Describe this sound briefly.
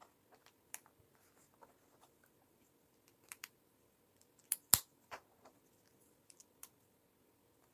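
LEGO bricks and plates being handled and pressed together: scattered small plastic clicks and snaps at an uneven pace, a few of them sharper than the rest.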